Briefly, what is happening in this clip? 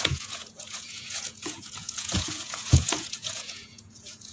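Clear plastic packing bags crinkling and rustling as they are handled inside a cardboard box, with irregular sharp clicks and knocks.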